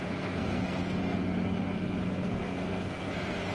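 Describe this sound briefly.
Diesel engine of a Kato rough-terrain crane running steadily while it lowers its hook.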